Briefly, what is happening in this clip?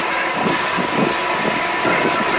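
Wood lathe running with a steady whine while a flat scraper held on the tool rest scrapes the spinning wooden vase with a steady hiss.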